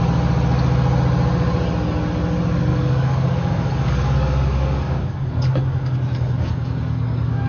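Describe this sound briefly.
Fire engine's diesel engine running, heard from inside the cab as the truck pulls out and drives off.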